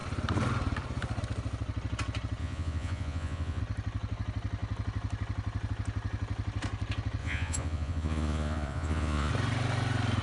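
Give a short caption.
ATV engine idling steadily.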